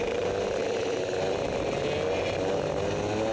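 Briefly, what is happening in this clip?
Rotax two-stroke kart engine running at racing speed, heard onboard, its pitch rising and falling with the throttle through the corners over wind noise on the microphone.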